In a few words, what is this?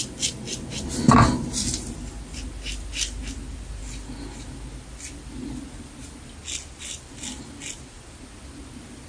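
safety razor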